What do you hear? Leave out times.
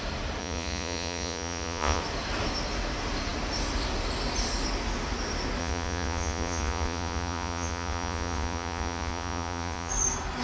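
Train running on the rails, heard through a GoPro HERO9's built-in microphone as a steady rumble.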